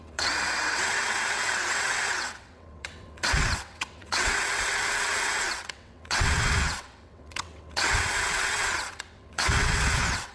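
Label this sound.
drill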